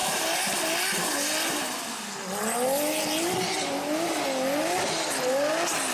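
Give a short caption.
BMW E30 drift car's engine revving hard in quick up-and-down swings, over a steady hiss of tyre squeal as it slides through the course.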